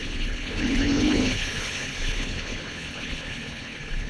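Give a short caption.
KTM enduro motorcycle engine heard from the rider's helmet, its pitch rising and falling over and over as the throttle is opened and closed on a rough dirt track, with wind hissing over the microphone.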